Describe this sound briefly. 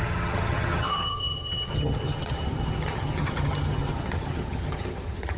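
A low rumble.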